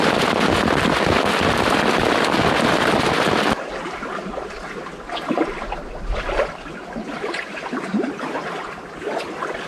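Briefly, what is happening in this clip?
Rain pattering on a canvas tarp shelter overhead.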